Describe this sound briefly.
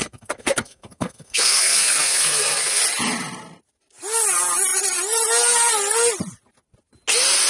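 Handheld rotary tool grinding a PVC pipe in short bursts, its pitch dipping each time it bites, with small clicks in the pauses between.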